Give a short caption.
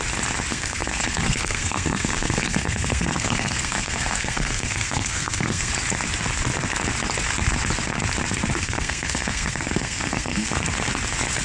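Typhoon rain falling steadily, with many close raindrops ticking irregularly on the surfaces near the microphone.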